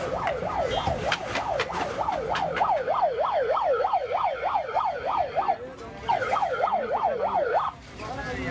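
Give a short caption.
A fast yelping siren.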